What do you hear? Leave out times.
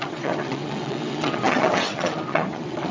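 A 2013 Doosan DX300LC-3 excavator's six-cylinder diesel running steadily as the boom, arm and bucket are worked, with repeated metal clanks and knocks from the bucket and linkage.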